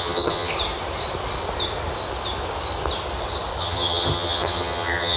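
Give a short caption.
Several small songbirds singing.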